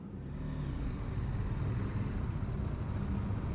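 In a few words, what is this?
motorcycle engine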